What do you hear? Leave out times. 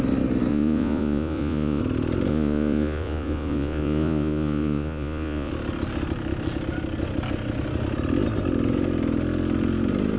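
Dirt bike engine running and revving up and down while it is ridden over a rough trail, its pitch rising and falling.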